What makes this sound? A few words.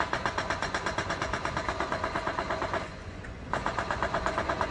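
hydraulic breaker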